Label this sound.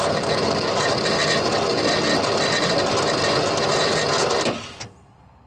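engine starter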